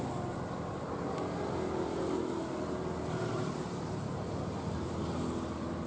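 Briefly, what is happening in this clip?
Twin jet engines of a Boeing 737 airliner running as it rolls along a wet runway.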